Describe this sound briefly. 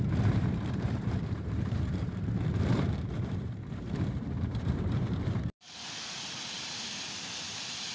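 Road and engine noise of a moving car heard from inside, a heavy steady low rumble with uneven swells.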